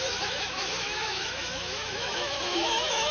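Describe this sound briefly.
Several nitro RC buggy engines, small glow-fuel two-strokes, buzzing at high revs, each rising and falling in pitch as the cars race around the track.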